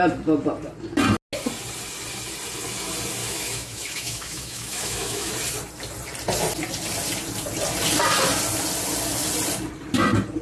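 Fish frying in oil in a stainless-steel wok: a steady sizzle that starts suddenly about one and a half seconds in, swells about seven and a half seconds in, and drops away near the end as the lid goes on.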